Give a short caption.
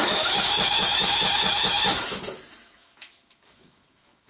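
A few light clicks.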